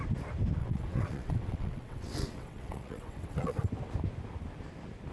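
Walker's footsteps on a grassy path, with jacket fabric rubbing against a phone microphone in a chest pocket: soft, irregular thuds about two a second and a brief hiss about two seconds in.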